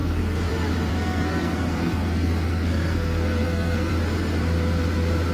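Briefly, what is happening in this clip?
Steady low engine drone and road noise of a motor vehicle on the move, with an unchanging hum throughout.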